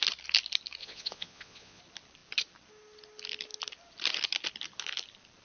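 Plastic snack wrapper crinkling and crackling as it is handled, in several short bursts with quiet gaps between them.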